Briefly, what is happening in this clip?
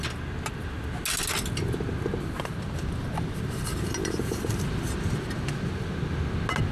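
Metal cookware clinking and scraping as a stir-fry is served from a pan into a bowl: about six short clinks and scrapes spread out, over a steady low rumble.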